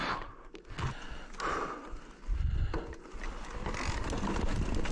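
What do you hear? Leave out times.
Electric mountain bike rattling and clattering over a rough, stony dirt descent.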